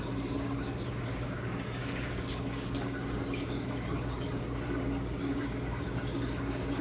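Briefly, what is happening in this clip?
Aquarium pump running with a steady hum, water bubbling and trickling in the tank.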